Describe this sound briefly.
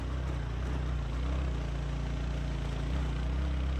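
A 125 cc motorcycle engine running steadily as the bike rides over a rough, stony gravel track: a constant low engine drone under a rushing hiss of road and wind noise.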